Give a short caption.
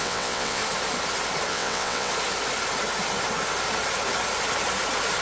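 Clear mountain stream running over rocks in a shallow channel of small cascades: a steady, even rush of water.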